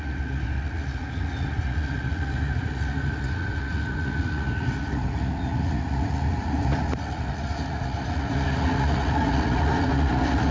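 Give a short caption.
A 2TE116 twin-section diesel-electric freight locomotive.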